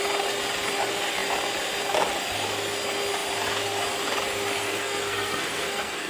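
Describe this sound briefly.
Electric hand mixer running steadily, its beaters whisking eggs into a froth in a plastic bowl: a constant motor hum under a whirring rush.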